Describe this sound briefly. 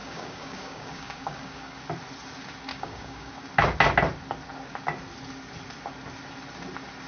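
Chopped onions and green chillies sizzling in hot oil in a frying pan, with small pops throughout.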